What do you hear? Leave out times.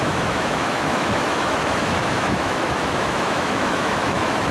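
Steady rush of water pouring over the stepped weirs of a fish ladder and churning through a shallow river channel.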